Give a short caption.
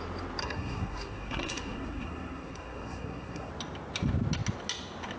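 Hand work with a small tool on a car's gearbox from underneath: scattered light metallic clicks and ticks.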